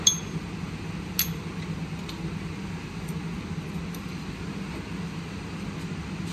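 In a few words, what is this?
clinks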